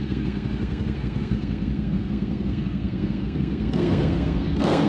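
Ducati Diavel's L-twin engine idling with a steady low pulse, growing louder about four seconds in.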